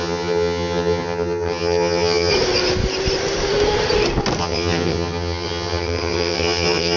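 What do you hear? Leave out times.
Electric go-kart motor whining under way, its pitch climbing as the kart accelerates and dropping as it slows for corners, over a steady low rumble.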